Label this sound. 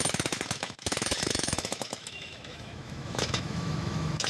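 demolition hammer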